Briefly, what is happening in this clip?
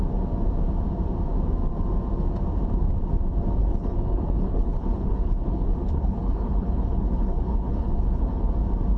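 Steady engine and road noise of a car cruising, heard from inside the cabin.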